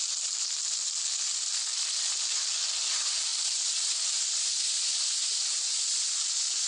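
Freshly added chopped tomatoes and green chillies sizzling in hot oil in a metal wok: a steady, high hiss of frying.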